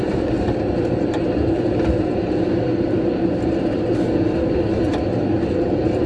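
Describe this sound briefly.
Steady jet engine and cockpit noise from an airliner flight simulator.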